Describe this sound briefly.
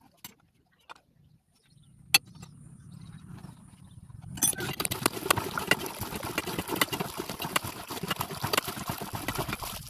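Water from a freshly repaired cast-iron hand pump gushing from the spout and splashing into a plastic basin.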